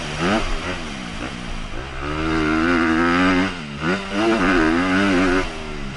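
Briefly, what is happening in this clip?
Honda CRF250 dirt bike's single-cylinder four-stroke engine ridden hard round a motocross track, its pitch climbing and dropping again and again as the throttle is opened and rolled off between corners and jumps.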